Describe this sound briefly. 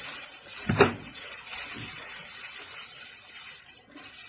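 Kitchen knife cutting carrots on a cutting board: scattered sharp knocks as the blade strikes the board, over a steady hiss.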